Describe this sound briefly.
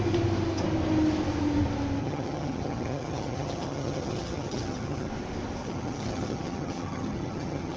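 Electric commuter train on the Sagami Line slowing to a stop. Its motor whine falls steadily in pitch over the running noise.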